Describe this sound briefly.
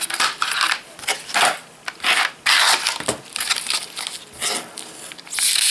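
A clear plastic blister box and the packaging of a tempered-glass screen protector being opened and handled, making irregular crinkling, rustling and clicking.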